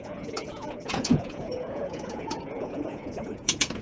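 Sharp clicks and taps of metal table-frame parts being handled and fitted together: one about a second in and a quick pair near the end, over a low wavering murmur.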